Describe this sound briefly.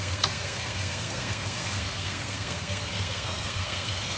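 Wild boar meat sizzling steadily as it is stir-fried in a nonstick wok and turned with cooking chopsticks, over a steady low hum.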